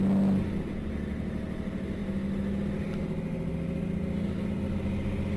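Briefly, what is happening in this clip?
Diesel engine of a Mercedes-Benz Citaro Facelift city bus running at a standstill, a steady low engine note.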